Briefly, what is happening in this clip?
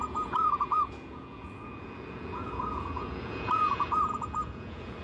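Zebra dove cooing.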